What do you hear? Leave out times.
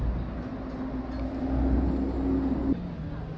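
Busy city street ambience.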